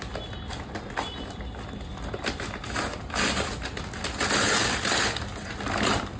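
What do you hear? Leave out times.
Brown paper mailer being torn open by hand. A few small clicks and rustles come first.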